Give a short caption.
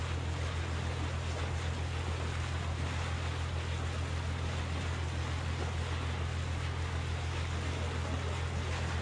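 Heavy surf, big waves breaking and rushing, with a few low thumps.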